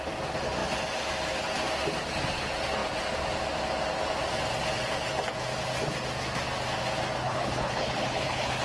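Heavy diesel engines of a concrete pump truck and concrete mixer trucks running steadily. A lower steady hum comes in about five and a half seconds in.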